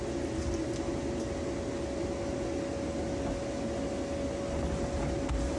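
Steady drone of an inflatable bounce house's electric air blower, with a constant hum tone in it. Near the end come two dull thumps about a second apart.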